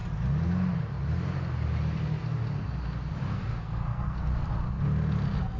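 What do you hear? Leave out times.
Modified Jeep Wrangler off-roader's engine revving unevenly in bursts as it crawls over rocks and climbs a slope, the low engine note rising and falling.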